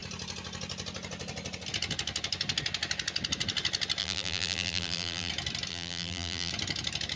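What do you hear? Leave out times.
A motor running steadily with a low hum, under a constant hiss.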